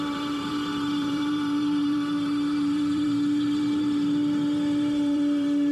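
Table-mounted wood router running at speed, a loud steady whine that holds one pitch throughout.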